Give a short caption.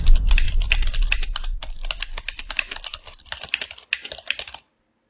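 Computer keyboard typing.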